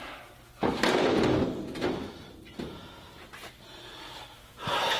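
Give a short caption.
A heavy truck starter motor being carried and set down on an aluminium fuel tank: irregular knocks, clunks and scrapes.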